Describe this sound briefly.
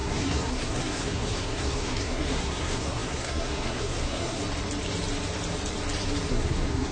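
Okra, potato and spice paste sizzling steadily in a frying pan, over a steady hum.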